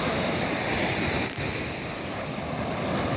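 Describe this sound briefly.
Ocean surf.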